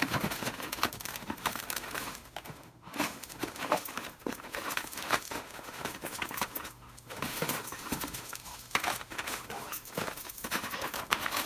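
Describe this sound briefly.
Dog tearing at and shoving a cardboard box with its mouth and paws: repeated rustling, crumpling and scraping of cardboard, with scattered knocks.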